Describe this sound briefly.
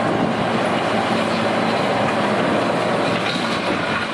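Heavy excavator's diesel engine running steadily while its hydraulic demolition crusher jaws work into a brick wall.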